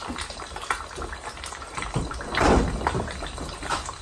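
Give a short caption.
Eggs frying in bacon fat, the hot fat crackling with scattered sharp pops.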